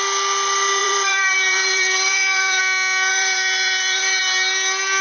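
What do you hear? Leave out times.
Dremel rotary tool with a 90-degree carbide burr spinning up and running with a steady high whine.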